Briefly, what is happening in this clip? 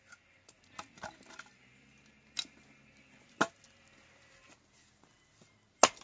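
Chopping: about a dozen sharp knocks and cracks at uneven intervals.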